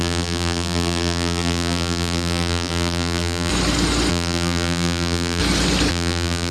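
Steady low hum and hiss of a pot of food cooking on the stove, unchanging throughout, with no distinct clinks or bubbles standing out.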